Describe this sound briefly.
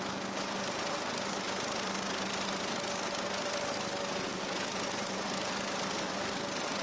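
Steady motor noise: an unbroken rushing sound with a constant low hum and a higher steady tone above it, holding at one speed.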